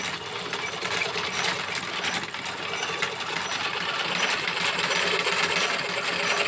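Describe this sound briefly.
A steady, rapid mechanical clatter, like a small machine running continuously.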